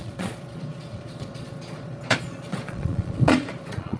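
A few sharp metal clinks and knocks from a ring spanner working bolts on an old engine, the loudest about two seconds in.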